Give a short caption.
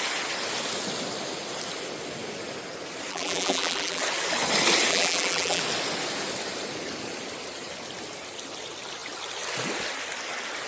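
Small sea waves washing onto a shore.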